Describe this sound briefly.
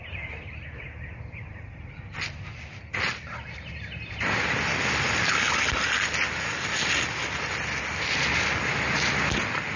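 Garden hose spray nozzle hissing as water is sprayed onto the grass, in on-and-off bursts.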